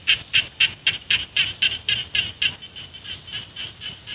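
Khiat ja na rice-paddy frog calling: a quick run of short, high, even notes, about four a second, loud at first and then growing softer from about three seconds in.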